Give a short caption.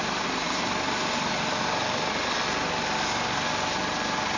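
Naval helicopter on a ship's flight deck running with its rotor turning: a steady turbine whine over rotor and wind noise.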